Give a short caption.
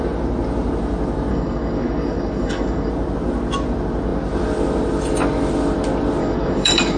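A metal utensil clinking and scraping against a glass baking dish while cutting into a pan of brownies: a few light clicks.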